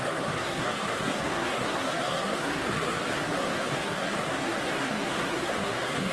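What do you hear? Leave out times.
Small rocky stream spilling over boulders in a low cascade into a pool: a steady, even splashing of running water with no breaks.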